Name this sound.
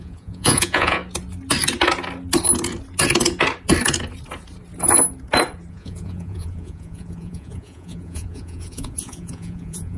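wing nuts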